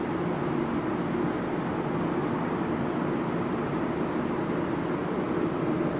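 An engine running steadily, a constant low drone with a hiss over it.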